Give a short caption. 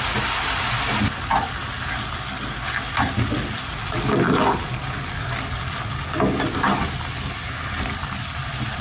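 Bare hands kneading sliced pork, onion and seasoning together in a stainless steel bowl, a busy wet mixing noise.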